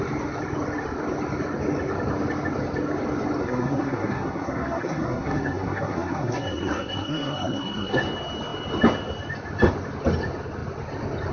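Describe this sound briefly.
John Deere 6830 tractor's six-cylinder engine and a McHale Fusion 3 baler-wrapper running steadily.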